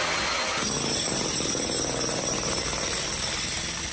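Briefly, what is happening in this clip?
Jackhammer hammering continuously, breaking up a concrete floor slab to get at the old cast iron drain pipe beneath, with a few abrupt changes in the sound where one clip cuts to the next.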